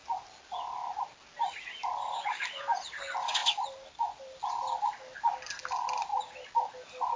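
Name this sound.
bird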